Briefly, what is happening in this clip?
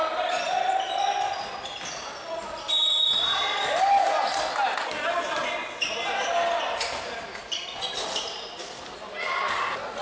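Live basketball game in an indoor gym: a ball bouncing on the wooden court, brief high sneaker squeaks a few times, and players' voices calling out, all echoing in a large hall.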